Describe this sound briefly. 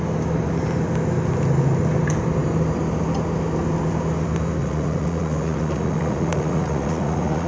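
A steady low hum throughout.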